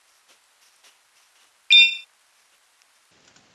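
A single short, bright computer alert ding about two seconds in, dying away quickly; otherwise near silence.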